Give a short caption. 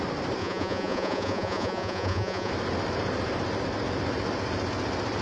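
A SINSIM 24-head, 9-needle embroidery machine stitching at 900 stitches a minute: a steady, dense, rapid mechanical clatter of many needle heads running together, with a constant hum underneath.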